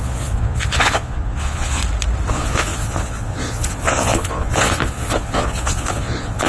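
Plastic bubble wrap crinkling and crackling in irregular bursts as it is pulled apart and slit open with a small blade. The loudest burst comes near the end.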